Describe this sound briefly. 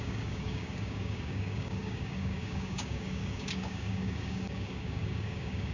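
Steady drone of a John Deere 8235R tractor's six-cylinder diesel engine heard inside its cab, with the combine running alongside as it unloads corn into the grain cart.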